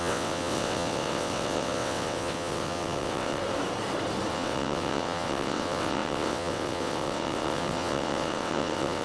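Pipe threading machine running, its dies cutting threads on a metal pipe: a steady, loud mechanical din with a thin high whine over it.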